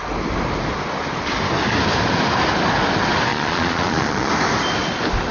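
Ocean surf washing in: a wave's rushing noise swells to a peak about three and a half seconds in, then fades.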